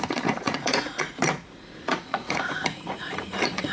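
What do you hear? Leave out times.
Irregular metallic clicks, taps and rattles of a screwdriver and the parts of a metal curtain track being worked on, as the track is opened up to get at the cord mechanism inside.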